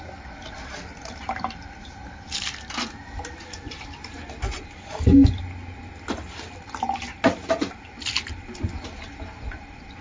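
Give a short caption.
Water sloshing and dripping as soaked wheat grains are rubbed and washed by hand in a plastic bowl, with scattered small splashes and clicks.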